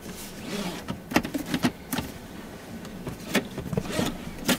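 Tesla center console 2.0's sliding lid being worked by hand: about half a dozen light clicks and knocks spread over a few seconds as the lid is slid and pushed shut.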